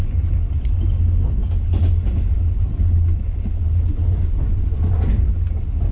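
Steady low rumble of a moving passenger train, heard from inside the carriage, with a few faint knocks.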